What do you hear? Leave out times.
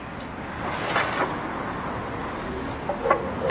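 Hammer blows on the iron tyre of a wooden cart wheel: about a dozen sharp, irregular strikes, a few much louder than the rest, as the tyre is driven onto the wheel.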